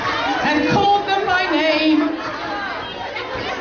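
Several people talking over one another in a large hall: indistinct chatter from the stage and audience.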